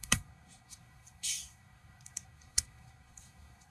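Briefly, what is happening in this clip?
Plastic building bricks clicking and snapping together as they are pressed onto a small build by hand: a string of short, irregular clicks, with a handful of louder snaps spread through.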